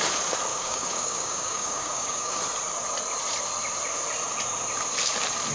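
Equatorial forest insect chorus: a steady high-pitched drone with a lower, steady tone beneath it, and a few faint clicks.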